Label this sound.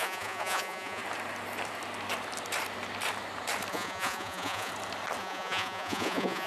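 van engine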